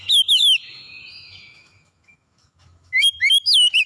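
Oriental magpie-robin giving loud whistled calls of quick swooping notes, in two bursts: one at the start and another about three seconds in, with a short pause between.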